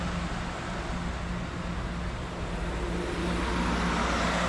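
Amtrak Pacific Surfliner bilevel passenger cars rolling past close by as the train pulls out: a steady rumble of steel wheels on the rails, with a steady low hum.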